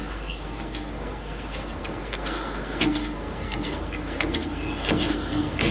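Stabilized maple burl blank being screwed by hand onto a steel bottle-stopper mandrel, the mandrel's thread cutting into the wood with faint, irregular squeaks and clicks that come more often toward the end, over a low steady hum.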